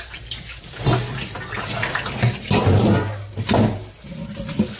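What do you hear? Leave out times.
Kitchen tap running into a stainless steel sink as raw beef short ribs are rinsed by hand in a colander, with knocks and clatter of the metal colander and bowls.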